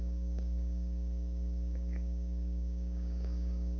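Steady electrical mains hum with a faint static hiss.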